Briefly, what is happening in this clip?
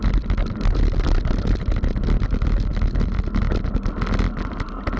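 Mountain bike riding fast over a gravel trail: steady wind on the microphone with tyre rumble and rattle.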